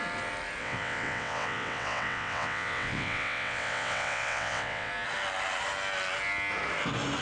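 Electric horse clippers running with a steady buzz while trimming a pony's face; the pitch dips briefly several times.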